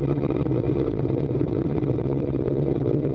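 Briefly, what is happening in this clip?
Harley-Davidson V-twin motorcycle engine running steadily under load, pulling the bike up a mountain grade, with tyre and wind noise.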